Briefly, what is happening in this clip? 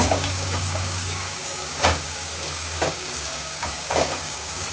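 Kitchen clatter: light, irregular knocks and clicks of metal utensils, over a faint steady hiss.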